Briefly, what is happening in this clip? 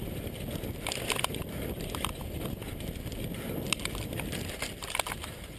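Mondraker Kaiser downhill mountain bike descending a dirt trail at speed: a constant rumble of wind and tyres on the dirt, with many sharp clicks and knocks as the bike's chain and frame rattle over bumps.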